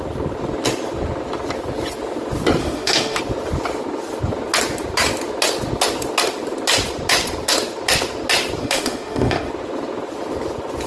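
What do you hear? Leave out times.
Sharp clicks and knocks of hand tools and metal and plastic parts being handled during trimmer disassembly.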